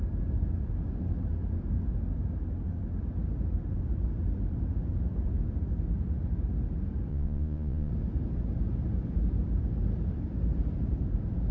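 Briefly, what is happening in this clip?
Steady low road hum of a car cruising on a highway: tyre and engine noise heard from inside the vehicle.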